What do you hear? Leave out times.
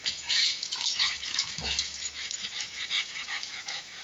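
A dog moving about close by.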